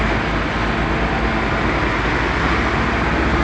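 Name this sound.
rail yard machinery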